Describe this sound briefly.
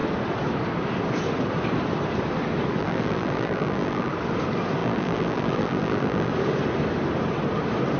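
Empty coal cars of a freight train rolling past at a steady speed: a continuous noise of steel wheels running on the rails.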